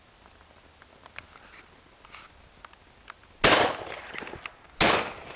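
Two shotgun shots, about a second and a half apart, in the last two seconds, each a loud crack that trails off over about half a second.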